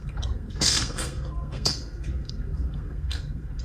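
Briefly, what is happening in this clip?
Close-up eating sounds of Dungeness crab: sucking meat from the shell and chewing.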